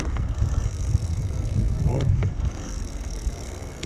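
Bafang BBS02 750 W mid-drive e-bike motor running at pedal-assist level three, its high whine coming and going in surges, over a steady low rumble.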